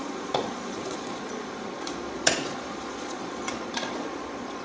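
A metal slotted spoon clinks against the kadhai and plate about four times, the loudest about halfway through, as fried pakoras are lifted out of the oil. Under it, the induction cooktop hums steadily.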